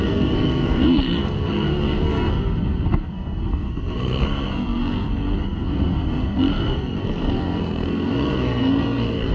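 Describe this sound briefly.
Dirt bike engine under way, heard close up from the bike itself, its pitch climbing and dropping again and again as the throttle is opened and eased off through the ride.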